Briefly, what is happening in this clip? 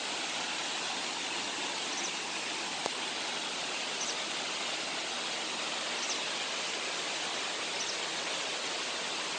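Waterfall rushing: a steady, even rush of falling water that swells slightly a few times.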